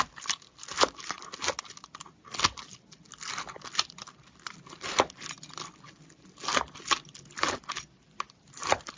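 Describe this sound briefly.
Metal spoon scooping and pressing through clear slime packed with beads, giving dense, irregular crunchy clicks and crackles, with a few short pauses.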